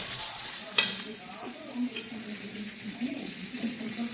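Minced-meat patties sizzling in hot oil on a raclette grill plate, a steady spattering hiss. A sharp click about a second in, and a low voice in the background in the second half.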